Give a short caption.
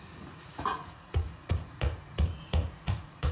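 Palms patting a ball of maize-flour (makki) dough flat on a cloth.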